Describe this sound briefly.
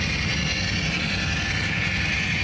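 Model passenger train running along the layout track: a steady rumble of metal wheels rolling on the rails, with a continuous higher hiss and no break.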